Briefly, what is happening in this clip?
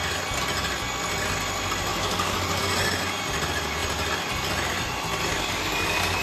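Electric hand mixer running steadily, its twin wire beaters whisking raw eggs in a bowl.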